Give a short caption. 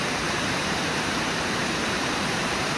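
Waterfall and rapids of Brooks Falls rushing steadily: a continuous even rush of white water.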